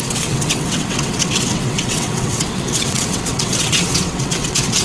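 Paper rustling and scraping as a paper strip is threaded in and out through slits in a paper sheet: light, irregular little ticks and scratches throughout.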